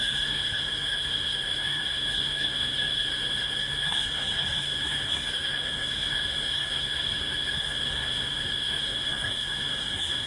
In the woods, Cicada sounds
Zoom H2n MS+XY
5 May, ~14:00